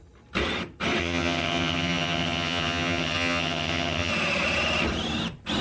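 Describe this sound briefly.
Makita cordless drill turning a hole saw through a wooden shed floor. The motor whines under load.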